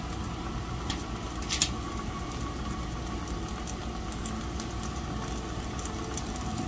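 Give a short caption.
Tortillas frying in oil in a cast-iron skillet: a faint, steady sizzle, with a few short knocks of the wooden spoon and spatula against the pan and food.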